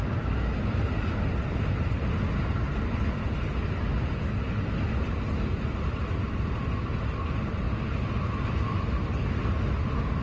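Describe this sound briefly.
Running noise of a JR West 223-series electric multiple unit at speed, heard from the cab: a loud, steady rumble with a thin steady whine over it.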